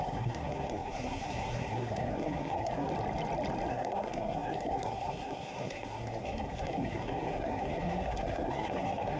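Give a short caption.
Muffled underwater rush picked up by a GoPro sealed in its waterproof housing, a steady dull noise with little treble.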